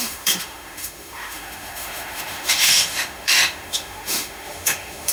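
Knife and fork cutting grilled beef ribs, the metal scraping and clicking against the serving board: a string of sharp clicks, with a longer scrape about two and a half seconds in.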